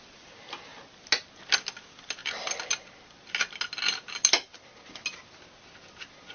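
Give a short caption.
Metal hand tools clinking and scraping on a threaded pulley installer tool on a power steering pump shaft.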